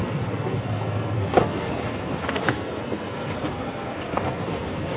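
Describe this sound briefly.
Towboat's engine running steadily under way, a low hum under the rush of wind and water, with a few short knocks from the hull meeting the chop.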